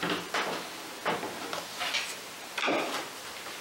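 Light taps and knocks of a hinged melamine-faced board being handled on a wooden workbench, with one louder knock about three seconds in.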